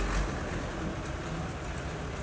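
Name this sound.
diesel engine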